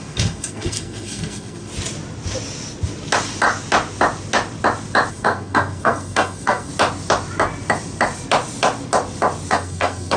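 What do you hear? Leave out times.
Tok sen treatment: a wooden mallet knocking on a wooden wedge held against the body through a towel. The knocks start sparsely.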